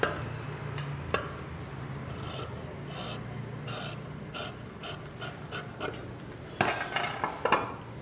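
Tailor's shears snipping through fabric along a curved line: a run of short cuts, several a second, with a few sharper clicks of the blades closing.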